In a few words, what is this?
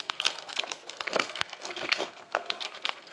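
plastic packaging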